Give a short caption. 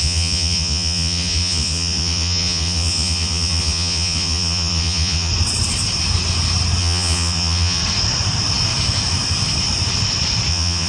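Chorus of night insects such as crickets, an unbroken high-pitched trill with a low steady hum underneath.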